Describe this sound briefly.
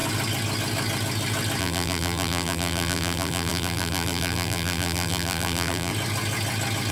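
A 1955 Pontiac truck's engine runs steadily under way, heard from inside the cab.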